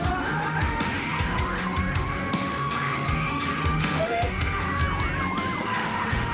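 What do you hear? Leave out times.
Fire truck sirens heard from inside the cab.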